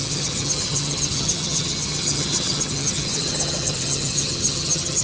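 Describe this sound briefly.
Turbine helicopter running on the ground: a steady, loud engine and rotor noise with a thin, high, constant whine.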